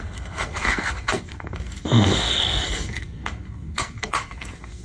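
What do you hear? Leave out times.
A folding knife and its black leather sheath being handled.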